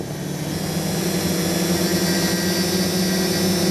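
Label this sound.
quadcopter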